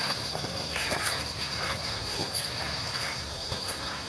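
Insects singing in the grass with a steady high-pitched trill, and the soft irregular crunch of footsteps on a gravel path.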